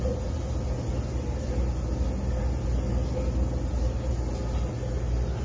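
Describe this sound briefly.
Steady hiss with a low hum underneath, unchanging throughout, with no distinct knocks, calls or strokes standing out.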